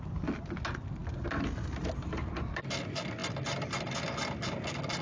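Hand ratchet wrench clicking as a nut is tightened on a truck's headlight mounting bracket: a few separate clicks and knocks, then a fast, even run of clicks from about two and a half seconds in.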